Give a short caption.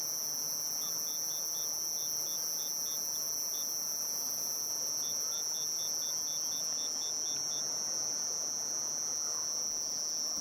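Insect chorus, crickets: one steady high-pitched trill throughout.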